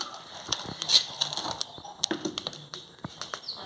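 Wood fire burning between concrete blocks, crackling with irregular sharp pops, while a metal cooking pot is set down over the flames with a few knocks.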